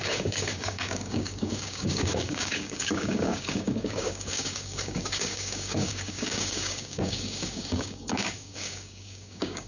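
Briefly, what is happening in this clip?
Unboxing handling noises: a knife cutting at a cardboard box, with packaging crinkling and tearing and scattered knocks and clicks of things set on the table.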